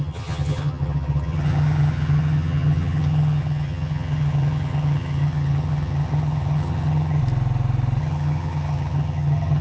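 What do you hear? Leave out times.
Motorcycle engine running steadily.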